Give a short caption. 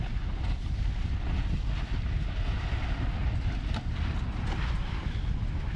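Wind buffeting the microphone in a steady low rumble, over the hiss and splash of choppy lake water.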